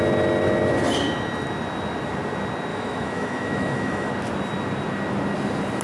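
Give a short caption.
Steady hum of city traffic.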